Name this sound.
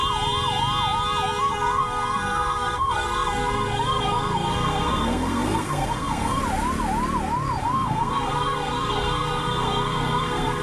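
ambulance siren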